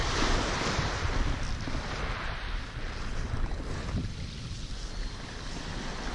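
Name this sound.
waves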